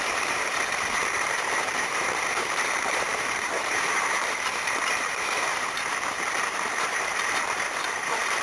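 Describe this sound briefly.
Steady, crackling scrape of sliding over the groomed, hard-packed snow of a surface tow lift's track while being pulled uphill.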